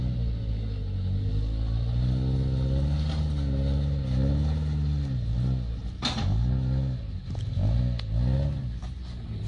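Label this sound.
4x4 engine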